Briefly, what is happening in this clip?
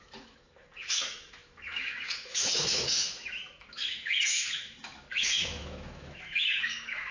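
Budgerigars chattering and chirping continuously in quick warbled bursts. Three louder, fuller bursts stand out, spread through the stretch.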